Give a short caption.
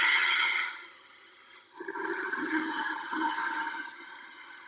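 A man's slow, deep, audible breathing through the throat, in the steady rhythm of a yoga breath.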